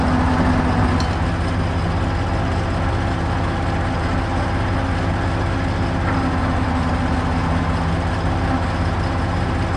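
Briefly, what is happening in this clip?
Truck crane's diesel engine running steadily while the crane works.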